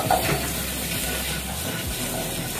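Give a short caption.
Chopped onions and egg sizzling in a hot wok, stirred and scraped with a steel ladle.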